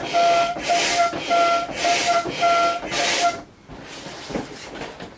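Hand air pump being worked in about seven quick strokes, each a loud hiss of air with a whistling tone, as it inflates a vinyl inflatable pony through its valve. The pumping stops about three and a half seconds in.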